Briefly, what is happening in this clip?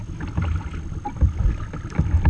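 Water splashing and lapping against the hull of a sea kayak as it is paddled through light chop, heard close up at the bow.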